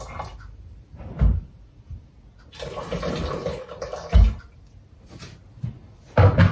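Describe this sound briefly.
Water pouring steadily from an electric kettle into a deep pot.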